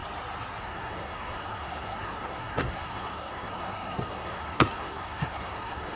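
Four sharp knocks as a rolled tarpaulin is tied down with rope on a truck, over a steady mechanical hum; the loudest knock comes about four and a half seconds in.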